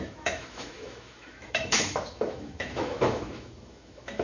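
Wooden spoon knocking and scraping against a metal pot while stirring meat being sautéed: a run of irregular clacks, the loudest about two seconds in.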